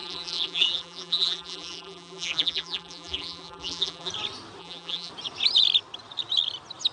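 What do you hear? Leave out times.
Canary singing in long, fast phrases of high chirps and quick downward-sweeping notes, with short breaks between phrases.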